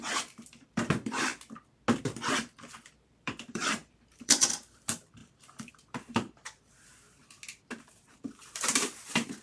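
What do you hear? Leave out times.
Cardboard trading-card hobby boxes being handled and moved about on a table: irregular knocks, scrapes and rustles.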